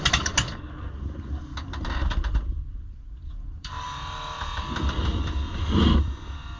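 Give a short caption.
Drag boat engine being started.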